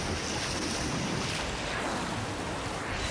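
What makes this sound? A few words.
waves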